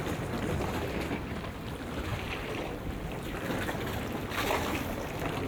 Ustka, Polska - in the port Ustka - binaural
moored yachts and smaller vessels in the port Ustka. Binaural records, please listen on headphones
Ustka, Poland